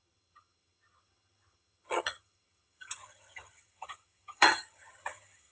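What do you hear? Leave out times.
Wooden chopsticks knocking against a metal pan while stirring food: about ten irregular sharp clicks, with soft rustling of the food being moved between some of them.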